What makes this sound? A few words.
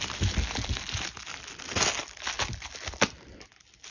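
candy wrapper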